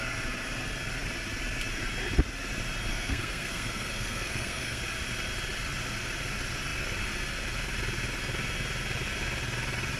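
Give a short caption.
Helicopter turbine and rotor noise heard from inside the cabin.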